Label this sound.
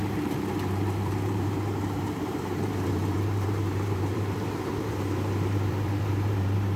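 combine harvester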